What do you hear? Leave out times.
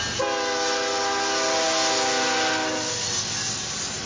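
Canadian National diesel freight locomotives sounding their multi-chime air horns in several blasts, one dropping in pitch as the locomotive passes, over the rumble of engines and rolling cars.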